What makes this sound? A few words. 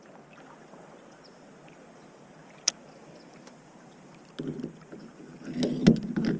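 boat handling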